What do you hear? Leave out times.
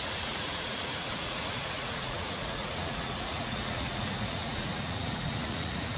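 Steady rush of wind and C-17 turbofan engines heard inside the cargo hold with the side paratroop door open in flight, with a faint high engine whine over it.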